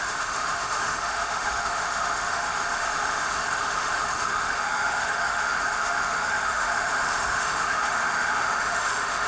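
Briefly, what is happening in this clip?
LEGO Power Functions XL motor running steadily, turning a driveshaft through a homemade LEGO Technic CV joint that is swung to sharp angles; a steady whine whose pitch dips briefly a few times as the load on the joint changes.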